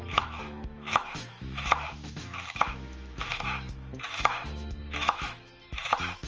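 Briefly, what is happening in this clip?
Chef's knife slicing a garlic clove on a bamboo cutting board.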